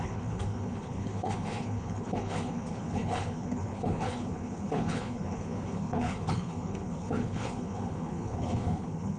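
Meat cleaver chopping chicken breast into chunks on a wooden chopping board: sharp knocks of the blade striking the board, about one a second at an uneven pace.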